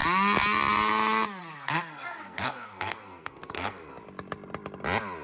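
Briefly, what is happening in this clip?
Husqvarna two-stroke chainsaw with an expansion-chamber (serpent) pipe, its carburettor's high-speed jet just richened a quarter turn.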